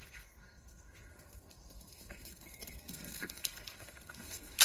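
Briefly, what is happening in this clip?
Footsteps and scampering puppy paws on stone flagstones, with scattered sharp clicks and ticks over a low rumble.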